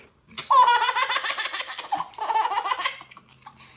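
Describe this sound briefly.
A baby laughing in repeated bursts of giggles and belly laughs, with short pauses between.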